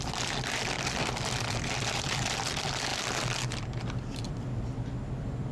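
Clear plastic bag crinkling as a wall power adapter and its plug piece are pulled out of it. The crackling is dense for about four seconds, then drops to quieter handling.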